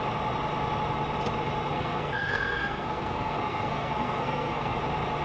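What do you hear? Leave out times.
Old turret lathe running under power, turning a metal spindle, with a steady machine hum and whine.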